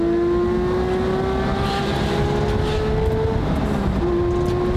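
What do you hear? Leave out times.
Straight-piped Porsche 992 GT3 flat-six with IPE headers and exhaust, pulling hard through the gears of its manual gearbox, heard from the cabin.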